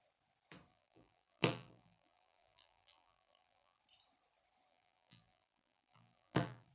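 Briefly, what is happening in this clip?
Plastic K'nex rods and connectors clicking and snapping together by hand at irregular intervals.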